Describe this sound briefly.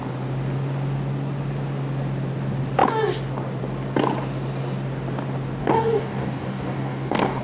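Tennis ball struck back and forth by racquets in a baseline rally on a hardcourt.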